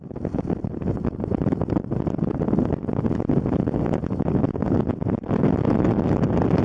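Yamaha XT250 single-cylinder four-stroke engine running at road speed, mixed with heavy wind buffeting on the microphone. The sound fades in at the start.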